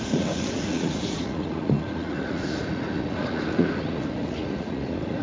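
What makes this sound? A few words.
splash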